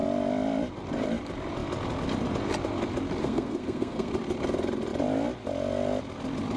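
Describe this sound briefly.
Husqvarna 300 two-stroke dirt bike engine running under load, revving up and down with the throttle and dropping away briefly again and again as the rider rolls off.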